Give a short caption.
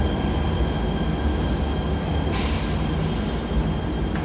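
MRT Jakarta electric metro train in an underground station.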